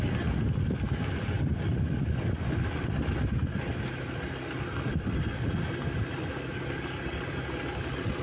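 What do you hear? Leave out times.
Wind buffeting the microphone of a camera riding on a moving vehicle, with the vehicle's running engine and road noise beneath, steady throughout.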